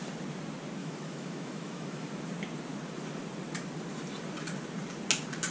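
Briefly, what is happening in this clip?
Scattered light clicks and taps of hard plastic drone batteries and gear being handled and set into a foam-lined plastic hard case.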